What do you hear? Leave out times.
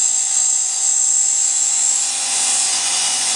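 Cabinet table saw running steadily while ripping a thin strip of wood along the fence.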